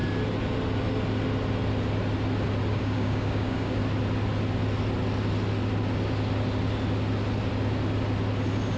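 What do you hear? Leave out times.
Diesel engine of a Casagrande B200 XP rotary piling rig running steadily under load while it drills a pile bore, with a strong low hum.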